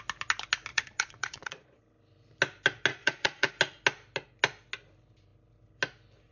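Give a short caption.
A metal spoon stirring a thick mayonnaise-and-ketchup sauce in a glass bowl, clinking against the glass in rapid runs of taps with a few short pauses, over a faint steady hum.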